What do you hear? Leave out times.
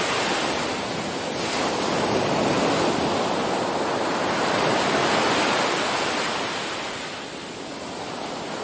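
Small waves washing onto a sandy beach.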